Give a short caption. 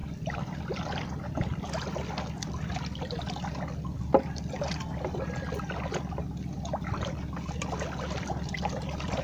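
Water trickling, dripping and splashing around a small wooden fishing boat.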